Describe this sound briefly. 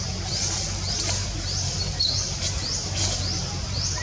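Ambient forest sound.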